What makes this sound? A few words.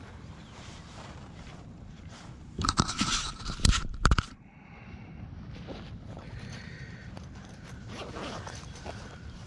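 zipper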